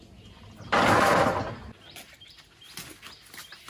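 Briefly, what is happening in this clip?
Scattered knocks and rustles.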